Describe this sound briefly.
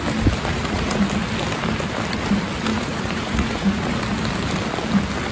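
Steady summer rain falling, an even hiss dotted with scattered sharp drop hits.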